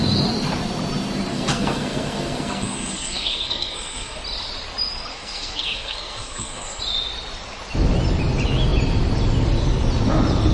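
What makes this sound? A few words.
bird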